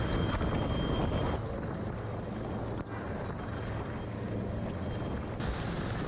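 Helicopter rotor and engine noise, with wind buffeting the microphone at the open cabin door during a winch rescue. It is a steady noise with a low hum, and it changes slightly at two edits, one about 1.5 s in and one near the end.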